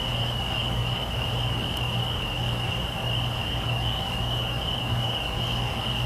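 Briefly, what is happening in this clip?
Crickets trilling steadily in one continuous high note, with a faint low hum underneath.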